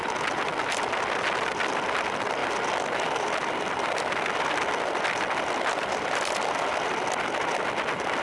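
Steady rushing of wind across the microphone of a road bike descending at speed, with a few sharp ticks from the bike.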